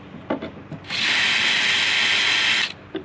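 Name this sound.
cordless drill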